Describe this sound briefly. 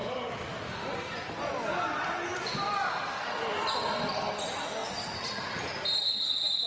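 Youth basketball game in a gym: indistinct shouts and chatter from players and spectators, echoing in the large hall, with a basketball bouncing on the hardwood floor.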